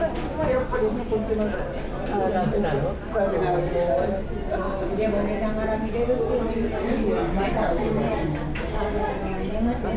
chome shinjuku, tokyo - coffe bar, ladies, chat